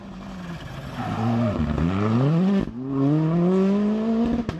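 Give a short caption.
Rally car engines revving hard on a tarmac stage. The pitch climbs and drops back with each gear change, in several separate passes that cut sharply from one to the next.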